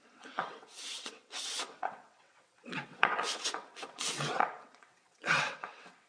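A man's mock mouth-to-mouth rescue breaths blown onto an ice cube: a series of separate breathy puffs and huffs, with a dense cluster in the middle and single blows near the end.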